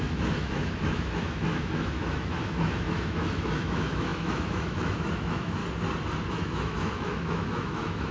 Steam train, Branik Station, Praha-Braník, Praha, Czechia - Steam train, Branik Station